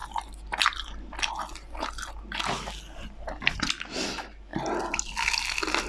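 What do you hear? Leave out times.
Close-miked eating: biting into and chewing a burnt chicken drumstick.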